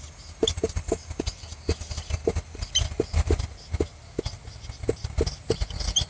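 Marker pen writing on a whiteboard: a string of faint, irregular ticks and taps as the digits are written, with a couple of brief faint squeaks from the marker tip.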